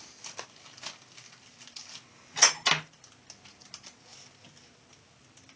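Small handling noises from hands working at a bowl on a tabletop: scattered light clicks and rustles, with two louder crinkling scrapes close together a little before the middle.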